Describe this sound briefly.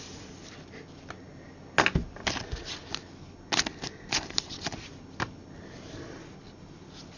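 Trading cards being handled on a table: a brief soft brushing.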